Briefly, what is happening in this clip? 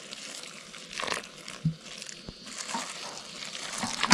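Water poured from a kettle spout into a steel pot of stinging nettle leaves, a steady splashing stream.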